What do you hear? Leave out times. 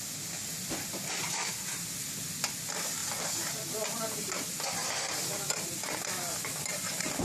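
Chicken in cream sauce bubbling and sizzling in an aluminium frying pan over a gas flame, while a metal spoon stirs and scrapes the pan.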